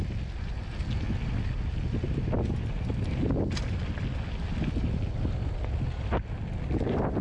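Wind buffeting the microphone of a mountain bike descending at speed, over tyre rumble on the track and dirt road, with a few sharp knocks from the bike.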